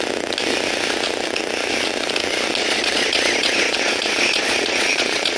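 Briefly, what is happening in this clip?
Small electric motor driving a Lego Technic plastic gear train, running with a steady whir and scattered sharp clicks.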